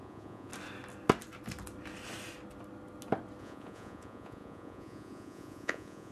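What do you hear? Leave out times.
A few sharp clinks and knocks of kitchen utensils against a steel mixing bowl and waffle maker.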